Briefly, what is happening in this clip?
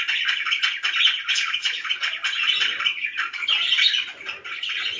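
A group of pet budgerigars chattering and warbling without pause, with many sharp chirps and squawks mixed in.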